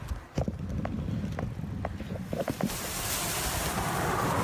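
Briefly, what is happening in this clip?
Wind rushing over a phone's microphone while riding a bicycle.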